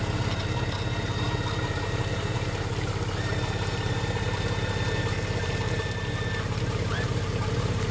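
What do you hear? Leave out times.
Outboard motor idling out of the water with the boat on its trailer, running on a flushing supply, with water spattering from the lower unit and propeller.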